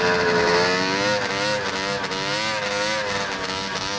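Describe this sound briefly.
1981 Arctic Cat El Tigre 6000 snowmobile's two-stroke engine running hard at high revs from on board while racing.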